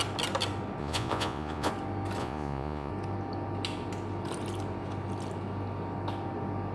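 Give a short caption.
Wire whisk beating a liquid cream, yogurt and coconut-milk mixture in a bowl, the wires clinking irregularly against the bowl over a steady low hum.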